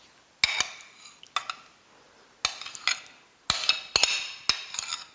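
A utensil scraping and clinking against a ceramic plate as soft butter is pushed off it: about eight irregular short clicks and scrapes, a few bunched together about three and a half seconds in.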